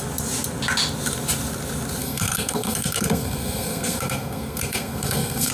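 Computer keyboard being typed on in several short runs of key clicks with pauses between them.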